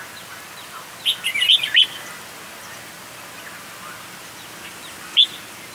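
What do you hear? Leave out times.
Red-whiskered bulbuls giving short, sharp chirping call notes at irregular intervals, some single and some in quick clusters of two or three.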